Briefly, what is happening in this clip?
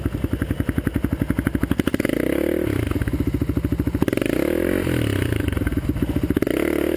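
Enduro dirt bike engine revving up and down as it climbs a rough forest trail.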